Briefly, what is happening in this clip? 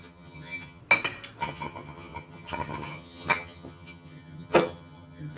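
Metal spoon and fork scraping and clinking against steamed oyster shells as the meat is scooped out, with a few sharp clacks of shell on shell and dishes.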